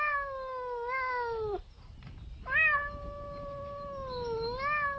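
Domestic cat meowing: two long, drawn-out meows, each wavering slightly in pitch. The first lasts nearly two seconds and the second begins about three seconds in.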